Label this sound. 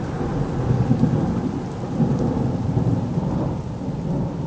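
sound effect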